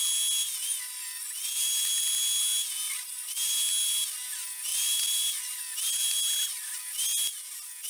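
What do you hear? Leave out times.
Table saw cutting small wood offcuts.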